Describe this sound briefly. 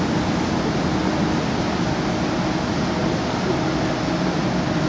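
Indoor velodrome hall ambience: indistinct chatter of spectators over a steady hum.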